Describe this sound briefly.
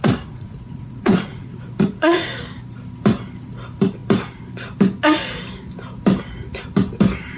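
Solo vocal beatboxing by a man.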